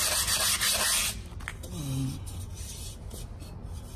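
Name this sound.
sandpaper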